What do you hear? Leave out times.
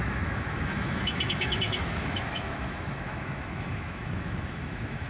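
Road, engine and wind noise heard from a moving car, steady throughout.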